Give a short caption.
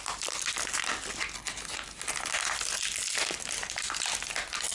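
Thin plastic film wrapper on a bar of soap being crinkled and torn open by hand.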